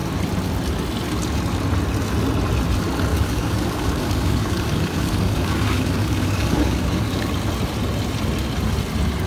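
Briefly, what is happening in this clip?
Electric pressure fryer's oil drain-and-return system in use.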